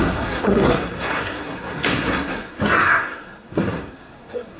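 Cardboard box knocked and thumped as a cat leaps and claws at it, with scraping rustles of cardboard: a series of knocks about a second apart.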